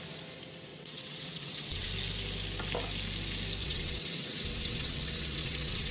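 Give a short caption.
Cod fillet coated in tempura flour frying in hot oil in a non-stick pan.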